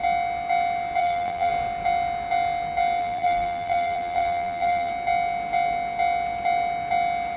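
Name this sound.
level crossing bell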